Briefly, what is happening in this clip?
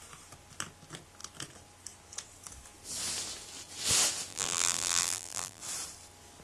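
A cat pawing and nosing at a stack of paper comic books: scattered small taps and scrapes.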